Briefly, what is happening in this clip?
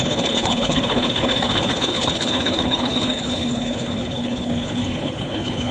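A line of coupled diesel locomotives running light at slow speed: a long, high, steady wheel squeal that drifts slowly in pitch, over a low engine hum.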